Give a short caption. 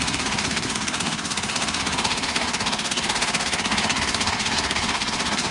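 Small engine running steadily at an unchanging speed, with a rattly knock and a loud rushing hiss over it.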